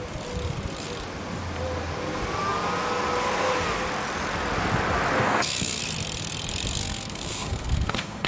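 A car passing close by: tyre and engine noise swells over a few seconds to its loudest about five and a half seconds in, then eases off. A few sharp clicks near the end.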